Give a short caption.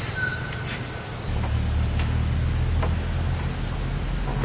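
A steady, high-pitched drone of an insect chorus.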